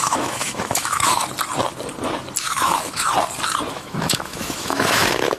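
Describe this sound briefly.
A person biting and chewing refrozen deep-freezer frost.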